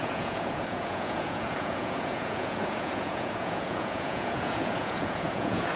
praying atoll
the pray of the island
21 June 2010